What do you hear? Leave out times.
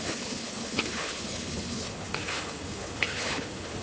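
Fried rice sizzling as it is stirred in a huge pan, with a metal spatula scraping the pan and a few sharp clinks of metal on metal.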